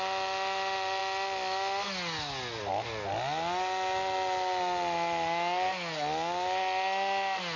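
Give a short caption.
Two-stroke gasoline chainsaw running at high revs while carving into a log. Its engine note dips and climbs back again several times as it cuts.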